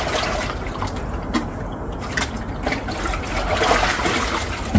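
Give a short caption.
Water trickling and splashing into a koi pond, swelling and fading several times, with a few sharp knocks.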